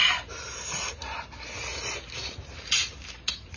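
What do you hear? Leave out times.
A man biting and chewing raw pineapple with the rind on: crisp crunches, tearing and wet chewing of the tough fibrous skin. A few short loud vocal noises break in.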